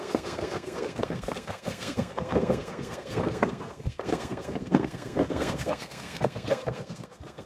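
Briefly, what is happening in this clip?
Scuffing and scraping as a large roll of breathable membrane is carried and squeezed through a narrow gap beside an OSB shed wall, with footsteps and breathing.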